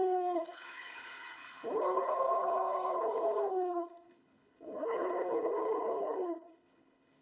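Labrador mix dog howling, set off by an ambulance siren: three long howls with short gaps between, each sliding down in pitch as it ends.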